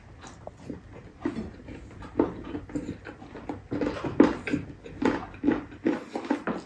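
A person chewing soft braised pork rib meat and rice with the mouth closed: soft, wet mouth sounds coming unevenly, about one or two a second.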